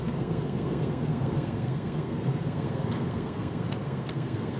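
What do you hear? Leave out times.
Car driving, heard from inside the cabin: a steady low hum of engine and tyres with a few faint ticks.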